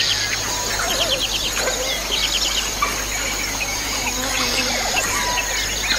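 Dawn bush ambience: many small birds chirping and trilling over a steady, high insect drone, with a faint low hum beneath.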